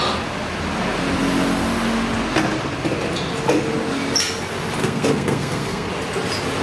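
Kone MonoSpace lift doors sliding open over a steady hum of background noise. Inside the car there follow a few sharp clicks and two short high beeps as the floor buttons are pressed.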